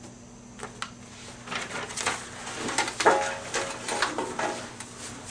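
Paper slips rustling and clicking against a metal tin as a hand stirs through them, with a few short, soft vocal sounds.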